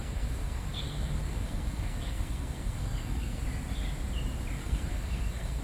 Lane, Section, Zhōngyāng North Rd, Beitou District - in the morning
Taipei City, Taiwan, 8 November